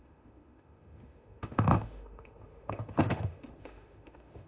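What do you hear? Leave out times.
Handling noise: light clicks and rustles.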